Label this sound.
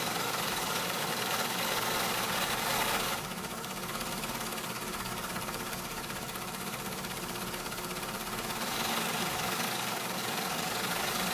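machine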